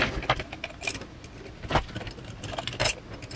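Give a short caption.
Irregular light clicks, taps and clatter of small metal screws, nuts and a hand hex driver being handled against a metal RC crawler chassis and bumper during assembly.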